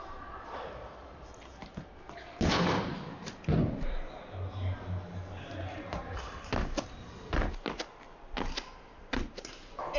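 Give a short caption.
Heavy thuds of a thrown shot landing on the indoor track.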